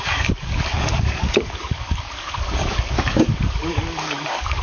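Hands digging into wet gravel and shifting river stones at a crab hole beside running stream water, with scattered clicks of stone on stone over a low rumble. A brief faint voice comes in about four seconds in.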